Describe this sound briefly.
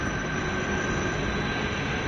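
Airbus A330-300's Pratt & Whitney PW4000 turbofans running at low taxi thrust: a steady jet roar with high whining tones.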